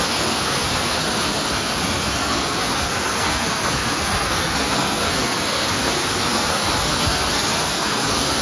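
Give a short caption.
Steady rushing of a tall waterfall pouring down a rock face onto rocks and into a pool.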